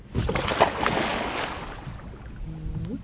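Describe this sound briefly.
A person slipping off a sit-on-top kayak into calm seawater.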